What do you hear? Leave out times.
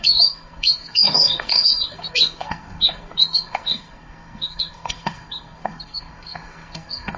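Newly hatched chicks of the green-egg (Araucana-type) breed peeping: many short, high cheeps in quick runs, each sliding down in pitch, over a faint steady hum.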